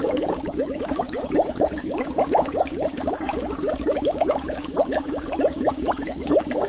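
Air bubbles gurgling underwater, heard through a submerged camera: a rapid, steady run of short rising blips, several a second.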